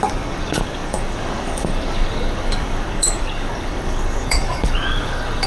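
Scattered light clinks and taps of dishes and glassware at a table, a few sharp ticks with brief ringing, the loudest knock near the end.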